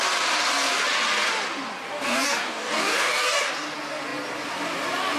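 A field of Formula 1 cars accelerating away from the race start. Their 2.4-litre V8 engines are revving up through the gears, with several engine notes climbing in pitch and dropping back at each gear change as the cars pass.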